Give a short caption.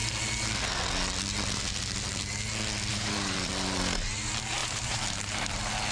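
Electric string trimmer running steadily as it cuts weeds.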